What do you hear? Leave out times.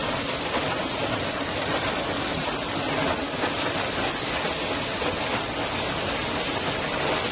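KM 60 cashew colour sorting machine running: a loud, steady hiss with no pauses or changes.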